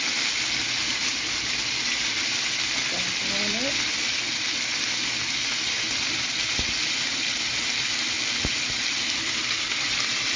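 Whole red potatoes, baby carrots and celery sizzling steadily in oil and seasoned drippings in a skillet, with two faint clicks from the pan later on.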